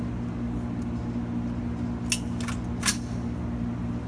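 Steady low mechanical hum of an indoor shooting range's air handling, with three short sharp clicks a little past the middle.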